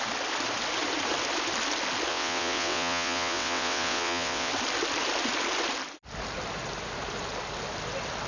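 Hot spring water boiling up and splashing in a steaming pool, a steady rushing hiss with faint gurgling. About six seconds in it cuts off, and a lower, fuller steady rushing noise follows.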